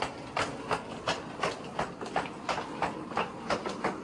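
High heels clicking on a tiled floor at a brisk walking pace, about three sharp clicks a second, over the steady rolling rumble of a wheeled suitcase's small wheels on the tiles.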